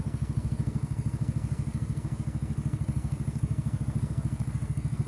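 Yamaha Mio Sporty scooter's air-cooled single-cylinder four-stroke engine idling steadily, with an even, fast regular pulse.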